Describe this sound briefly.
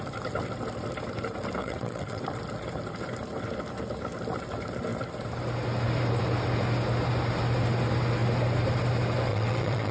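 Pot of pork neck bones at a rolling boil, bubbling over a steady hum.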